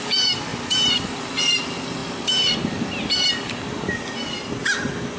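Crows cawing over and over, short harsh calls coming a little more than once a second, with two sharper calls near the end: crows mobbing a great horned owl to drive it off.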